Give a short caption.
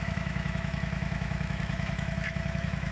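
Canycom SC75 tracked concrete buggy's engine idling steadily, heard up close.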